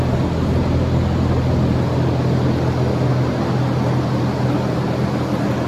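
Steady mechanical drone: a constant low hum under an even rushing noise, unchanging throughout.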